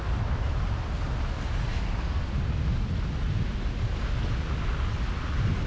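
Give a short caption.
A moving car's wind and road noise picked up by a microphone mounted outside the car: a steady low buffeting rumble of wind on the microphone, with tyre hiss from a wet, slushy road.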